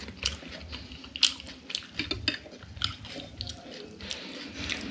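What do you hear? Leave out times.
A person chewing food close to the microphone, with frequent short, sharp mouth clicks and smacks.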